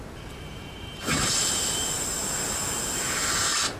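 A short low thump about a second in, then a steady hiss lasting about two and a half seconds that swells and cuts off suddenly, from the episode's soundtrack.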